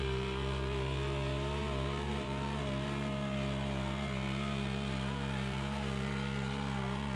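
ATV engine held at full throttle, running at a steady high pitch as the quad claws up a steep dirt hill climb with its wheels spinning.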